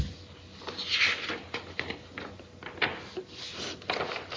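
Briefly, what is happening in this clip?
Sheets of paper rustling and crackling as a page is turned over and handled.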